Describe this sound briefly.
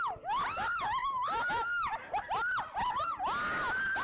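Several people screaming in fright: high-pitched shrieks that rise and fall almost without a break.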